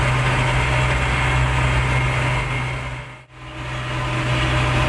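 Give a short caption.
Backhoe loader's diesel engine running steadily as the machine travels, heard from inside the cab. A steady low drone comes and goes.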